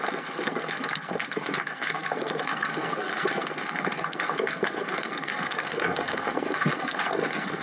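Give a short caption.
Underwater, small rocks rolling across the sea floor in the current and tide: a steady, dense crackle of many small clicks.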